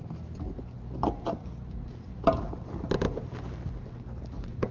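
Gloved hands working wiring and a truck's vinyl floor covering: a handful of short, irregular rustles, scrapes and light clicks.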